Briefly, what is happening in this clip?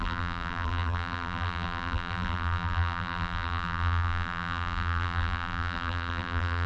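Steady wind rumble on the microphone with road and tyre noise from moving along a road at speed.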